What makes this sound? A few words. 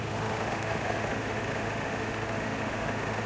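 diesel engine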